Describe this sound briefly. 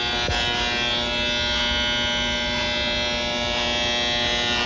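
A faint, steady buzzing hum with many even overtones.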